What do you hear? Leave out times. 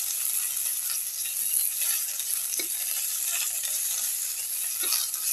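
Oil sizzling steadily in a metal pan as garlic, green chilies and tomato pieces fry, with a spatula scraping and tapping against the pan now and then as they are stirred.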